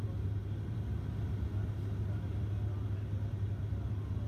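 Inside the passenger cabin of a Bombardier Q400 turboprop on approach with its landing gear down: a steady, loud, low propeller and engine drone with a constant deep hum.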